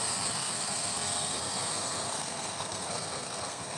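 Steam hissing steadily from an open valve nozzle on a steam car-wash boiler, easing slightly a little over halfway through.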